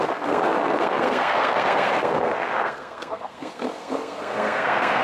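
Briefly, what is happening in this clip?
KTM 350 EXC-F single-cylinder four-stroke dirt bike engine pulling under throttle along a trail, rising and falling in surges, with wind rushing over the helmet camera's microphone.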